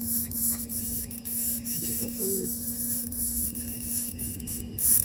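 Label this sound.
fishing reel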